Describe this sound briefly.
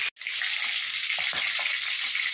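A large marinated katla fish head frying in smoking-hot mustard oil in a kadhai.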